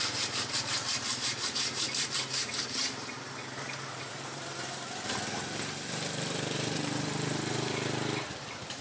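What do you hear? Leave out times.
A small engine running steadily.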